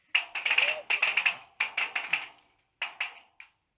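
Rapid airsoft fire close by: three quick bursts of sharp cracks, about eight to ten a second, with short gaps between the bursts.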